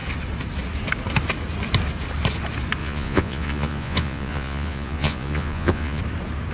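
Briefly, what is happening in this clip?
A football being struck over and over, as in juggling or kicking.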